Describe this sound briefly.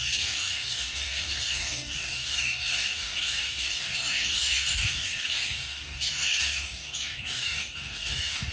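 Flock of birds calling.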